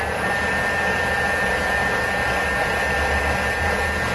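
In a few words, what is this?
appliance motor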